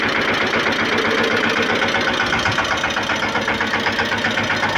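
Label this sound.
tractor engine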